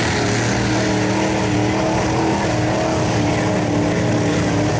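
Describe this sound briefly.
Mud trucks' engines running loud and revving.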